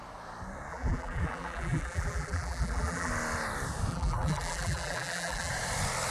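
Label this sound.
model airplane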